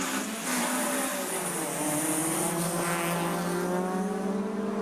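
Loud car engines running, their notes climbing slowly over the few seconds, with more than one engine note heard at once over a hiss of noise.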